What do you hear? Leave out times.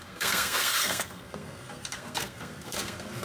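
Handling of a foil-lined baking tray being slid into an oven grill: a few knocks and clatters.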